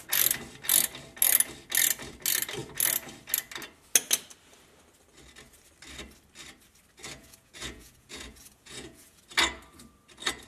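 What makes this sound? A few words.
wrench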